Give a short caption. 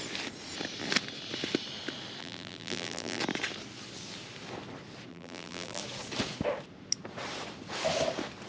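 Nylon tent fabric and camping gear rustling and knocking in irregular bursts as a backpacking tent is pitched and fitted out with a sleeping pad and sleeping bag.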